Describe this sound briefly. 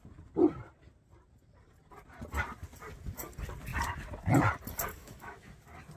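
A Jack Russell puppy and a Bernese mountain dog playing together, with short, irregular dog vocalisations coming on and off, with brief pauses.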